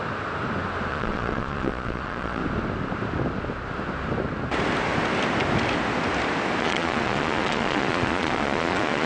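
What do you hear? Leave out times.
Fast mountain river rushing below a suspension footbridge, a steady loud roar of water with wind noise on the microphone.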